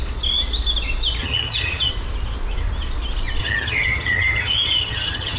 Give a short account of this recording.
Reed warblers (Drosselrohrsänger) and Cuckoo (Kuckuck) south of Wuhle pond, sound aspects of a small Berlin inner-city river, (Sony PCM D50, Primo EM172)